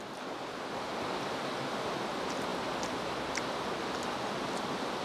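Steady rushing of running water from a nearby stream, with a few faint clicks.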